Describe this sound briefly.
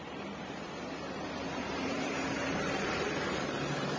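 A car driving on a wet road, its road noise swelling as it draws alongside a backhoe loader clearing snow.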